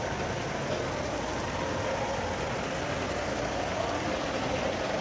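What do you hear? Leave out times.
Steady hubbub of a large, busy indoor space: many distant voices and footsteps blended into a constant din.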